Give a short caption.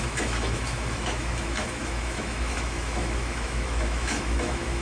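Scattered light clicks and taps of metal and plastic parts being handled as the turn signal switch and its wiring cord are fed down into a steering column housing, at irregular intervals over a low steady hum.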